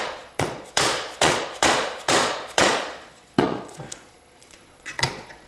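Orange mallet striking a transmission shaft in an aluminium Yamaha YZ250F crankcase half to drive it loose: eight or so sharp blows at about two a second, each ringing briefly. The blows stop about two and a half seconds in; one more blow follows, then a few lighter knocks as the mallet is set down.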